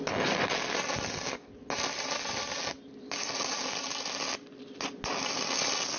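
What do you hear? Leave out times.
Stick (arc) welder tack welding galvanized steel pipe.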